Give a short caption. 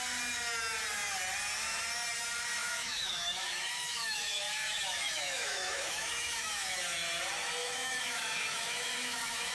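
Air-powered cut-off wheel cutting through sheet steel, its pitch wavering as the disc bites into the metal and eases off.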